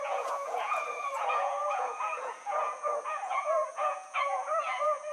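A pack of rabbit-hunting hounds in full cry: many dogs baying over one another without a break as they run a rabbit's scent trail.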